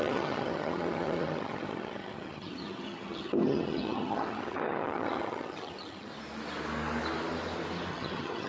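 Two loud bangs of shelling about a second apart, each trailing off in an echo, over a low rumble that fades in the first couple of seconds.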